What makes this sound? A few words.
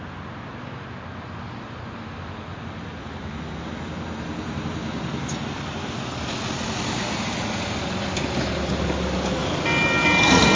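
crossing bell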